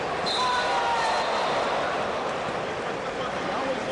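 Large arena crowd cheering and shouting over a wrestling takedown, a dense steady roar of many voices. A thin high tone comes in about half a second in.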